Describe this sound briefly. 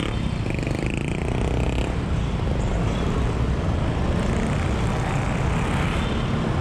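Street traffic of cars and motorcycles running close by, heard from a moving bicycle.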